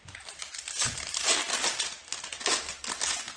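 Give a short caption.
2021 Bowman Draft baseball cards being flipped through and dealt onto piles on a table.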